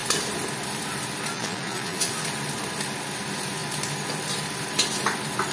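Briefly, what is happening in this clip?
Small prawns sizzling in hot oil in a metal kadai, with a metal spatula scraping and clicking against the pan as they are stirred and lifted out, fried through.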